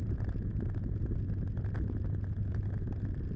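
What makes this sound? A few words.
motorcycle engine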